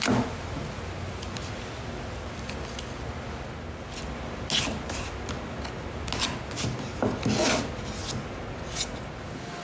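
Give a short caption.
Blue painter's tape being pulled off its roll, torn and pressed around a glued MDF cube, with a few short, sharp tearing and tapping sounds of handling.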